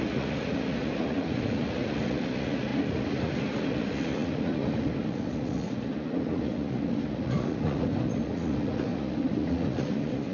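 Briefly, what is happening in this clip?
Sanriku Railway diesel railcar running along the line, heard from the cab: a steady engine drone under the rumble of the wheels on the rails, with scattered clicks.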